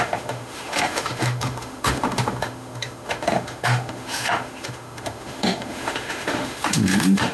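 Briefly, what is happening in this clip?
Irregular light clicks, taps and clatter of parts being handled as a CRT monitor's circuit board, plug and controls are refitted during reassembly, with a faint steady low hum underneath.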